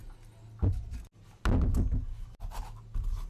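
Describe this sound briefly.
Kitchen knife slicing bell peppers on a bamboo cutting board: a run of scraping cuts and taps against the wood. Later a vegetable peeler scrapes along a carrot in quick, repeated strokes.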